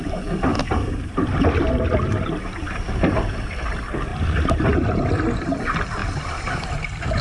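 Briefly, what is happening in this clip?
Muffled underwater sloshing and gurgling of water against a camera in its waterproof housing, a low rumbling wash that swells and fades, with a few sharp knocks.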